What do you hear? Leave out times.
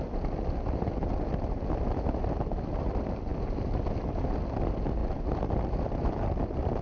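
Steady wind noise buffeting the microphone of a camera on a motorcycle cruising at road speed, mixed with the motorcycle's engine and tyre noise.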